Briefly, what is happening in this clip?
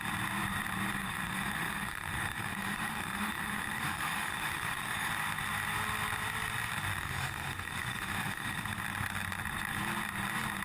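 IMCA dirt-track stock car's V8 engine running at racing speed, heard from inside the cockpit, its pitch rising and falling a little as the laps go by. A constant rattle runs over it.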